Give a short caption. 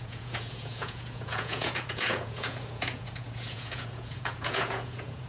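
Paper being handled: short, scattered rustles and crinkles.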